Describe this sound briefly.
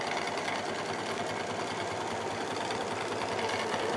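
Hornby 3½-inch gauge live steam Stephenson's Rocket running fast with its driving wheels spinning free on a stand: a rapid, steady chatter of steam exhaust beats and clattering valve gear.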